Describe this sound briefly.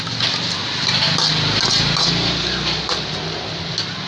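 Spatula clattering and scraping against a metal wok as chicken pieces are stirred and tossed.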